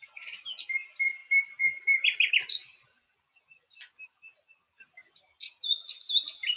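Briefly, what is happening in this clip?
Bird chirping.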